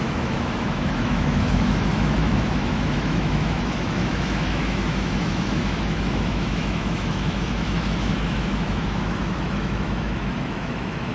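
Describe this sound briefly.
Diesel train running by, a steady rumble of engine and rolling stock on the rails.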